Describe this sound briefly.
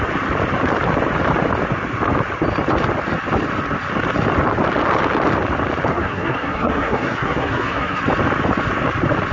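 Wind rushing over the microphone of a camera riding on a moving bicycle, a steady noise with small gusts.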